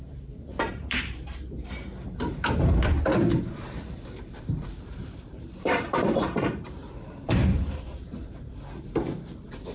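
Snooker balls clicking sharply as shots are played, several knocks spread out with some coming in quick pairs, and a few heavier thuds around two and a half and seven seconds in.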